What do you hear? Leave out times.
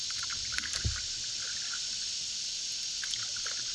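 A wooden cedar canoe being paddled on a calm river: soft water sounds from the paddle strokes over a steady high hiss.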